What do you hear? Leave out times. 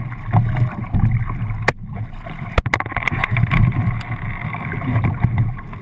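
Water rushing and splashing along the hull and deck of a 29er sailing dinghy under way, with wind buffeting the microphone.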